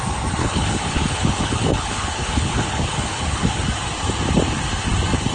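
Steady wind and road rumble on the camera of a moving road bike, with many small knocks and rattles from the road surface.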